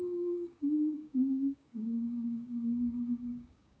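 A woman humming quietly to herself: a few held notes stepping down in pitch, the last one held longest, then she stops shortly before the end.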